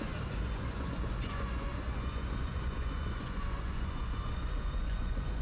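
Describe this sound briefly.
Miniature bulldozer's diesel engine running steadily under work, with scattered metallic clanks and faint squeals from the machine.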